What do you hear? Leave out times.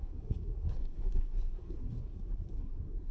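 Car driving on a lane, heard from inside the cabin: a steady low rumble of engine and tyres, with a few faint ticks.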